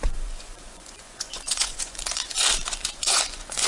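Foil wrapper of a baseball card pack being torn open and handled, a scattered run of faint crinkles and tearing rustles.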